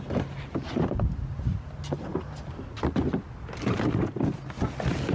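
Irregular knocks, bumps and scrapes of a person climbing into a car's seat while handling a cardboard clutch-kit box.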